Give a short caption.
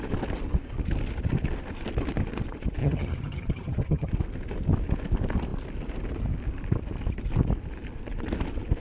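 Mountain bike descending a rocky dirt trail: knobby tyres rumbling and crunching over loose stones, with the bike's frame and suspension rattling in a dense, irregular clatter.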